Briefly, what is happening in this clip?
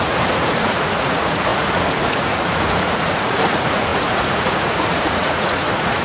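Steady rain falling on bare ground: a constant hiss of rain with many small drop splashes pattering through it.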